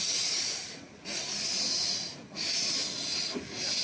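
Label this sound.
steam locomotive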